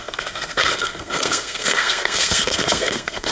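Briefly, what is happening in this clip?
Packaging being opened and handled by hand: tearing, crinkling and rustling with small clicks and taps, in irregular spells with short pauses between.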